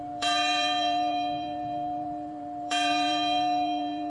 Taken in front of the church on Ilovik, a small Croatian island. It was a windy morning, so you can hear wind noise, despite a dead cat.